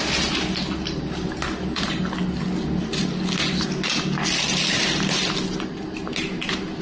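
Leafy greens being picked over by hand, with irregular rustling of leaves and small crackles and snaps of stems.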